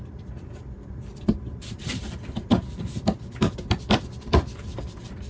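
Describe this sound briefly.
Drawer assembly: a run of sharp wooden taps and clicks as the plywood bottom panel is seated in the dovetailed drawer box.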